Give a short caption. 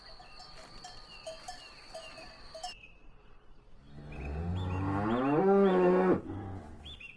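Cattle bells ringing and tinkling steadily.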